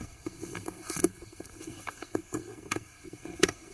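Irregular light clicks and taps with a faint rustle from hands handling the Hilux glovebox's small black plastic lock pin close to the microphone, with a few sharper knocks among them.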